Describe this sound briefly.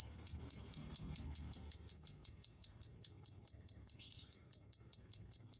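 Fischer's lovebird 'ngekek'.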